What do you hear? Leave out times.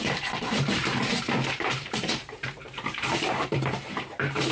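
Rapid, irregular scraping and knocking of a smouldering wooden stick worked up and down inside a hollow dried gourd, lining its inner wall with charcoal to prepare it for fermented milk.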